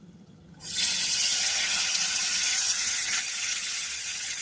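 Raw beef laid into a hot pan, sizzling as it starts to sear: a hiss that starts suddenly about a second in and then runs on steadily, easing slightly a little past three seconds.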